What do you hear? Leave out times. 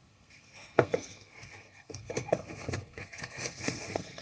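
Steel bar clamps being handled and tightened around a glued-up log box: scattered clinks of metal clamp parts and knocks against wood.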